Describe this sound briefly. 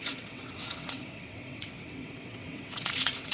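Hard-boiled eggs being cracked and peeled by hand: repeated crackling and crinkling of eggshell in clusters, with small clicks and taps against a glass bowl of water. The shell comes away easily after a cold-water soak.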